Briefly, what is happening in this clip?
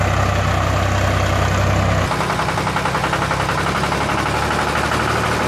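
A vehicle engine running steadily, its sound switching abruptly several times.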